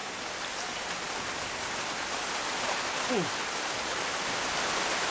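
A steady, rain-like hiss that grows slightly louder toward the end, with a short falling "mmm" from the man eating about three seconds in.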